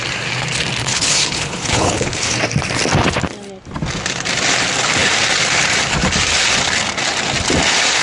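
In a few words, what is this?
cardboard box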